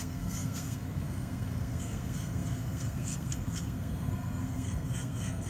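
Electric nail drill with a diamond callus bit grinding callus along the side of a fingernail: a steady low motor hum under repeated short, scratchy grinding strokes.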